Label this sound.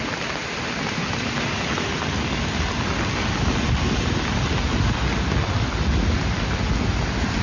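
rain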